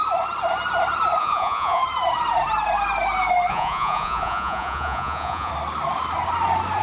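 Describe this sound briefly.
Fire rescue truck sirens.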